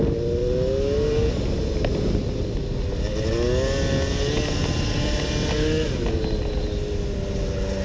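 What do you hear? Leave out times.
Small racing motorcycle engine heard from an onboard camera, run hard around the track.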